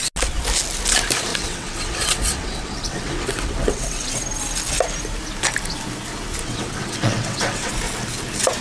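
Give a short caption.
Large knife cutting through a banana blossom and knocking on a wooden chopping board.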